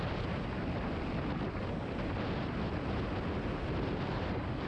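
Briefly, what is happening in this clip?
Heavy wind rush on the microphone of a Yamaha XT250 dual-sport motorcycle under way, with its air-cooled single-cylinder engine running underneath.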